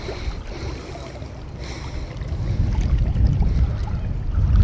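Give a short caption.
Wind buffeting the microphone in a low, uneven rumble, over choppy water lapping around a wading angler.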